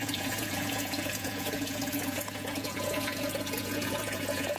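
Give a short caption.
Aquarium filter return water falling into a low, shallow water level, splashing and gurgling steadily. Because the tank is shallow, the streams drop from a height and churn the surface into bubbles. A steady low hum runs underneath.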